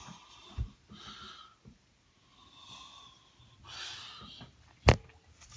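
A person breathing heavily through the nose close to the microphone, in short noisy breaths about every second and a half. There is a sharp knock about four and a half seconds in, and a fainter one about half a second in.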